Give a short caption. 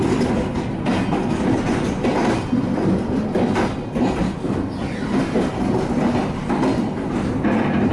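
Passenger train running along the track: a steady rumble of wheels on rails with repeated clacks as the wheels pass over rail joints.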